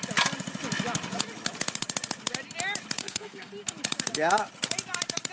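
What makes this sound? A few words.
mini bike engine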